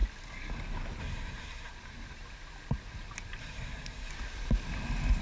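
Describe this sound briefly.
Underwater sound on a closed-circuit rebreather dive.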